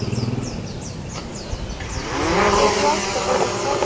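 Hubsan Zino quadcopter's motors spinning up about halfway through: a rising whine of several tones that levels off into a steady hum as the drone lifts off and hovers.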